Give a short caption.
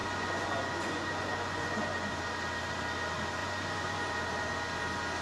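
Steady hum and whine of machine-shop machinery running, with several steady tones and no cutting going on.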